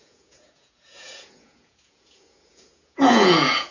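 A man's loud, effortful sigh, falling in pitch, near the end, from the strain of curling a barbell.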